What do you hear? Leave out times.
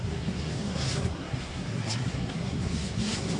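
Thin clear plastic bag crinkling in several short rustles as it is handled, over a steady low engine-like rumble.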